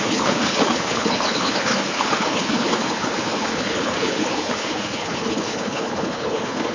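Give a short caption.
Thermal spring water running steadily through a narrow channel cut in the travertine.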